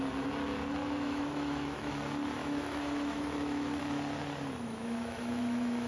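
Diesel pickup truck engine held at high revs under full load while pulling a weight-transfer sled. Its pitch climbs at the start, holds steady, and steps down a little about four and a half seconds in.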